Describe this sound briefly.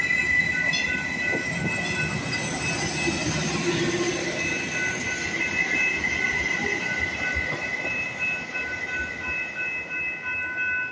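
Metrolink Arrow Stadler FLIRT diesel multiple unit pulling out past the platform, its engine and wheels on the rails fading as it moves away. A steady high-pitched tone sits over the rumble.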